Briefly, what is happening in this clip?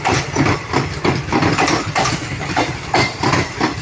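Indian Railways passenger coaches rolling past at speed: a steady rumble with rapid, repeated clacking of the wheels over rail joints.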